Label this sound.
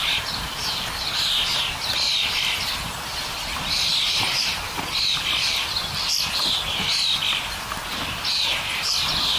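bird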